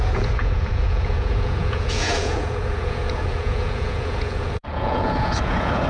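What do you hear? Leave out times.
A heavy-duty tow truck on the road towing a semi tractor: a steady low rumble of engine, tyres and wind on the microphone.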